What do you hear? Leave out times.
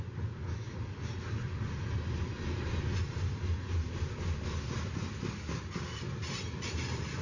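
Freight train of CSX open-top hopper cars rolling past close by: a steady heavy rumble of steel wheels on rail, with rapid clicking and clatter as the wheels cross the rail joints.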